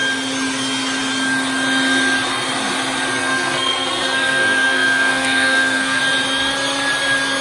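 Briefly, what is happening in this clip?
Yellow wet/dry shop vacuum running steadily with a high motor whine, its hose nozzle drawn through alpaca fleece to suck out grit.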